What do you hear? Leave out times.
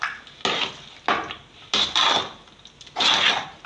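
A spoon stirring a thick chicken curry sauce with vegetables in a pot, scraping and knocking against the pot's sides and bottom.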